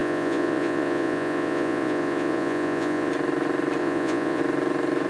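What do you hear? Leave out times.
Chinon Sound 8000 Super 8 projector running, freshly lubricated and fitted with a new motor belt: a steady motor hum with the fast, even ticking of the film transport mechanism.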